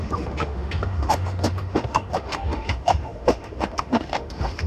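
A person chewing noisily close to the microphone, wet smacking clicks of the lips and mouth coming several times a second.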